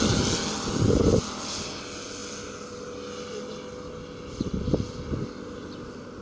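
Moki S180 five-cylinder radial petrol engine of a CY Models La-7 RC scale warbird flying past, loud with its pitch falling, then dropping off sharply about one and a half seconds in to a faint, distant steady drone. A few brief rumbles sound a little past the middle.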